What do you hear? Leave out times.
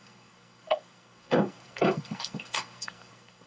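Close-up eating sounds: a metal spoon and fork clinking and scraping against a ceramic plate while scooping rice and fish, mixed with chewing. The sounds are a string of sharp clicks and short scrapes.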